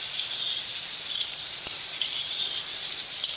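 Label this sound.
servo motor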